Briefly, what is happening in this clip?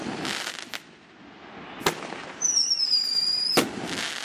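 Dominator 'Patriotic Dominance' 16-shot fireworks cake firing.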